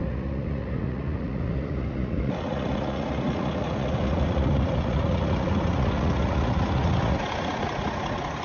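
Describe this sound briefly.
Caterpillar 980K wheel loader running as it pushes its bucket into a pile of corn.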